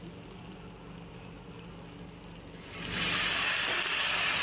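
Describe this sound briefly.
Spiced black chickpeas frying in a steel kadai: a steady sizzle over a low hum.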